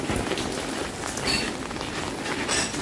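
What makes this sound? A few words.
rain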